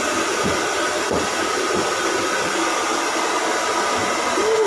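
Steady machine whir, with a single sharp click about a second in and a brief pitched sound just before the end.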